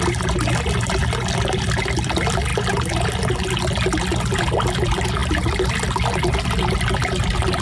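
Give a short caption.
Steady trickling and bubbling of water in a koi pond, churned by the pump outlet at the surface.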